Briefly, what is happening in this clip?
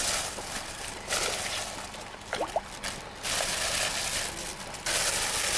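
Rustling of a plastic bag being handled, in irregular bursts of hiss.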